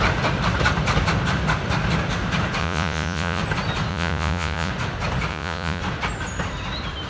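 Four-wheeled goods wagons and a brake van rolling over the track, their wheels clicking in quick succession over the rail joints with a low rumble underneath. The sound fades steadily as the train moves away.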